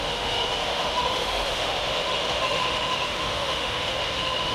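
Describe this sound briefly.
Garden-railway model train running on outdoor track: a steady whirring whine from the locomotives' electric motors and rolling wheels.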